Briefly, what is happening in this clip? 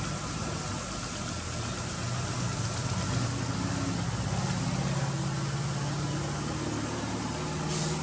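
A pressure-washer jet spraying water into a car's engine bay: a steady hiss of spray over a steady mechanical drone from the machine.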